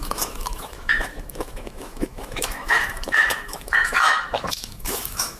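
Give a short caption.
Close-miked crunching and chewing of a crispy deep-fried cake: irregular crackling bites and mouth sounds throughout.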